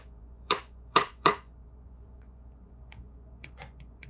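A handful of short, sharp clicks and taps: four or five louder ones within the first second and a half, then a few fainter ones near the end.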